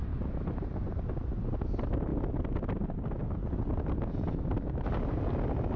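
Wind rushing over the microphone of a paraglider in flight: a deep, steady rush with gusty buffeting that grows stronger about four and a half seconds in.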